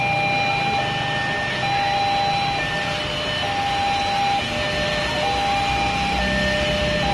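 Railway level-crossing warning alarm sounding its two-tone signal, a higher and a lower tone alternating about once a second, the sign that a train is approaching. Rain hiss and passing motorbike and car engines run underneath.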